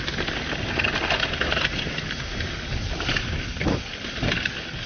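Mountain bike riding fast down a dirt trail: tyres rolling over dirt and dry leaves, with wind buffeting the microphone. There are a couple of sharp knocks near the end as the bike hits bumps.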